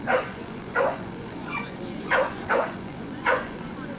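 A boxer dog barking, about five short barks at irregular intervals.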